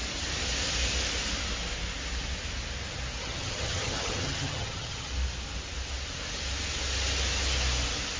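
Heavy rain falling, a steady hiss that swells a little twice, over a low rumble.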